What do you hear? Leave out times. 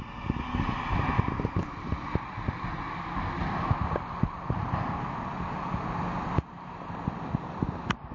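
Moskva-2020 metro train pulling out of the platform: its running noise builds steadily as it gathers speed, with a brief electric motor whine.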